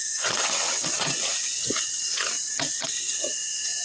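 A few faint, sharp clicks and taps of a screwdriver working on a chainsaw's plastic recoil starter housing, the starter having failed, over a steady high chirring of insects.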